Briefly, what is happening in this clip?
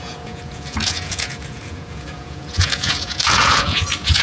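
Minuet kitten scrabbling and scuffling while wrestling a hanging string toy, bumping against a wire playpen.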